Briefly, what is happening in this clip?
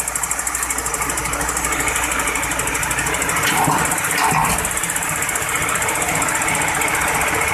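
Hooklift truck's hydraulic arm working a steel roll-off container along the truck and trailer bed, the truck's engine running steadily under the hydraulic load.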